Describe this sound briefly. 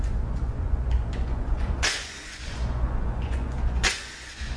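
Valve body bolts coming out of a ZF5HP24 automatic transmission with a T27 Torx tool.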